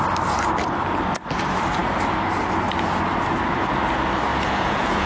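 Steady outdoor hum of road traffic, with a brief dropout about a second in and a few faint clicks.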